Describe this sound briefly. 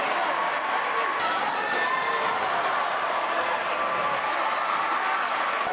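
Basketball game in a gym: a steady din of crowd voices and cheering with the ball bouncing on the hardwood floor.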